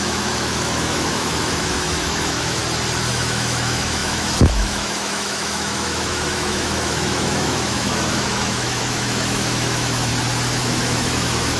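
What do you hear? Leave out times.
PDQ LaserWash M5 touchless car wash spraying water over a car.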